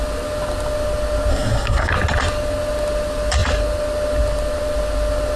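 Computer keyboard keystrokes: a quick cluster of clicks about one and a half seconds in and another keystroke about a second and a half later, over a steady electrical hum.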